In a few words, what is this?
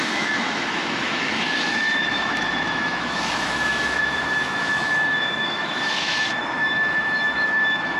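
aircraft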